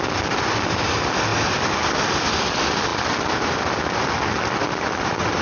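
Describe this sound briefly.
Heavy rain pouring down steadily, a loud even wash of rain.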